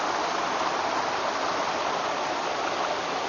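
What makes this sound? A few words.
rushing water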